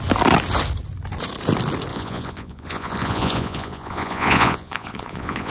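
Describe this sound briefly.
Plastic bag of garden soil crinkling as it is handled and tipped, with the soil sliding out of it.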